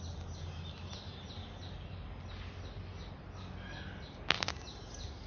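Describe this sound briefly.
Small birds chirping over a steady low outdoor rumble: a quick, continuing series of short, falling chirps.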